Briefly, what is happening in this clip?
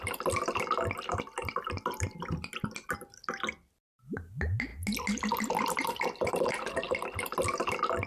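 Water dripping and trickling.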